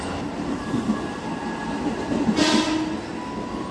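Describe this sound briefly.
Steady rumble of a JR 205-series KRL electric commuter train, heard from inside the car as it runs into a station.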